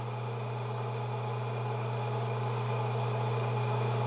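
Teletype machine's electric motor running with a steady hum, with no clatter of keying or printing, growing slightly louder over the stretch.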